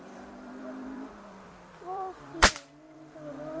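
A single shot from a Hatsan 125 Sniper Vortex break-barrel gas-piston air rifle: one sharp crack about two-thirds of the way in.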